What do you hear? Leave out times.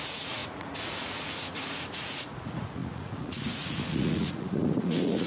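Air spray gun (siphon-feed, cup below) spraying paint onto an engine, its compressed-air hiss starting and stopping with each trigger pull in many short passes.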